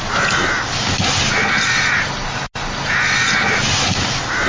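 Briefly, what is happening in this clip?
Crows cawing faintly: four short, harsh caws in two pairs, over a low steady background rumble.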